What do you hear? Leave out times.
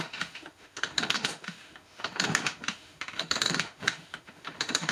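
Kick-start parts of a Derbi Euro 3 engine clicking metallically in quick bursts, about eight clusters of rapid clicks in a row as the kick-start mechanism is fitted and worked.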